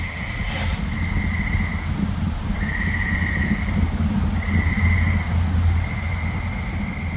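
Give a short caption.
Wood fire burning in a Solo Stove stainless steel fire pit, a steady low rumble with a few faint crackles.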